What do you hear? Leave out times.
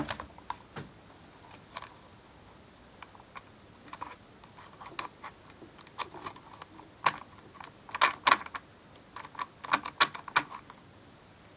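Irregular clicks, taps and light rattles of a hex key and small parts handled against the plastic chassis and drivetrain of an HPI Savage XS Flux RC car while its slip clutch is adjusted, with a few louder knocks.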